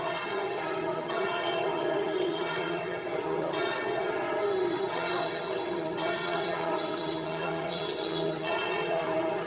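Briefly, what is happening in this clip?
St. Joseph's Cathedral church bells ringing a continuous peal: several bells struck over and over, their tones overlapping and ringing on into one another.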